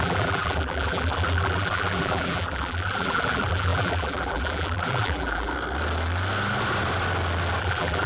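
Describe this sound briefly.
Gas string trimmer running at high throttle with a steady high whine, its line cutting grass and weeds along a concrete edge.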